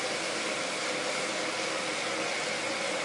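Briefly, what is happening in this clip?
Food stir-frying in a wok over a high-flame gas burner: a steady rush of burner and sizzle.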